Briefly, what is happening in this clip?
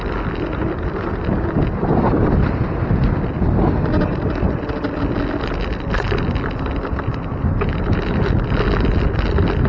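Wind buffeting the microphone of a camera on a moving bicycle, a steady low rumble with scattered knocks and rattles from the bike rolling over pavement.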